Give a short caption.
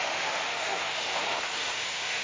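Cooked rice sizzling in hot oil in a large wok as it is made into fried rice, with a steel spatula stirring and scraping through it; the hiss is steady throughout.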